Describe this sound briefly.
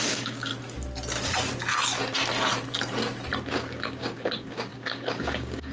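Close-up crunching bites and chewing of battered deep-fried vegetables (Korean twigim), with many short crisp crackles.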